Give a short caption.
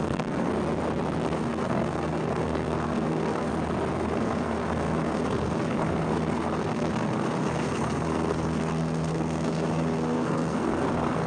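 Cessna 162 Skycatcher's Continental O-200 four-cylinder engine and propeller running at full takeoff power, heard inside the cabin through the takeoff roll and climb-out.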